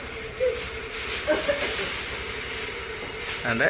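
Small motor scooter engine running at low speed as the scooter rolls in and stops, with a brief thin high squeal in the first second.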